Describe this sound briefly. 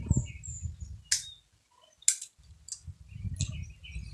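Small birds chirping here and there, with scattered sharp clicks and knocks from handling fruit and knives.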